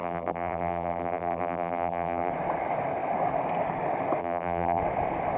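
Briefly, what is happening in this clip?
Creek water running steadily over rocks, a constant rushing.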